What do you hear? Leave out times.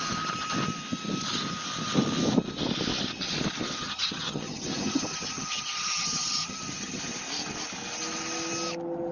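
A small handheld power tool running, a steady high whine over a dense hiss.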